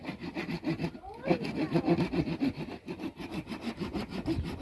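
Hand saw cutting through a branch of firewood in quick, regular back-and-forth strokes.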